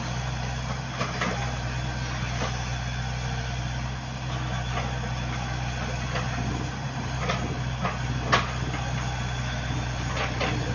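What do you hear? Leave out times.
Komatsu PC78UU mini excavator's diesel engine running steadily under hydraulic load as it digs into an earth bank, with a few short knocks from the bucket and arm working the soil.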